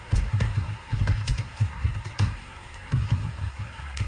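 Typing on a computer keyboard: an irregular run of keystrokes, each a short click with a dull thump under it.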